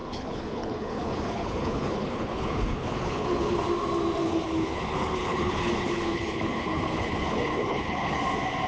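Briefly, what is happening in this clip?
Subway train pulling into the platform.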